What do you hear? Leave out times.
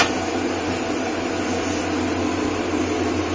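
A steady machine hum.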